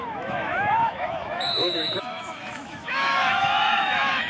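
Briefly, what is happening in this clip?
Many voices shouting and cheering at a football game, with no single clear speaker.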